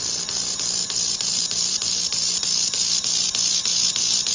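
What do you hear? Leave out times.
Handheld fiber laser welding gun welding a sheet-metal corner joint.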